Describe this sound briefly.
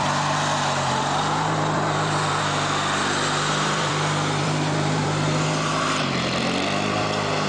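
Lawn tractor's Briggs & Stratton 16 hp opposed twin-cylinder engine running steadily as the tractor is driven.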